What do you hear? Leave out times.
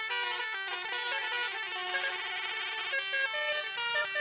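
Roof-mounted multi-trumpet telolet air horns playing a tune: several horn tones at once, stepping quickly from note to note without a break.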